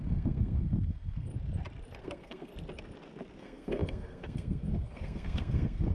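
Mountain bike rattling and knocking over a rough, rocky singletrack, with a constant low rumble from the tyres and the ride. The rumble eases off for a moment about two seconds in, then picks up again.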